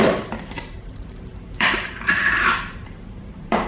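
A plastic tub of sour cream handled on a wooden table: three sharp plastic clicks and knocks roughly two seconds apart, with a crackling rustle after the second.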